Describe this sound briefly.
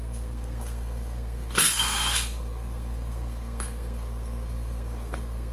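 DeWalt cordless impact driver backing out the cover bolts of a Ford power transfer unit case.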